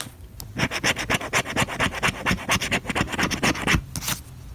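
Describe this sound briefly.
A plastic scratcher tool scratching the coating off a scratch-off lottery ticket in three long bouts of rapid strokes.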